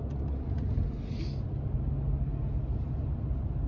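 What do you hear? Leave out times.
Road noise inside a moving car at motorway speed: a steady low rumble of engine and tyres.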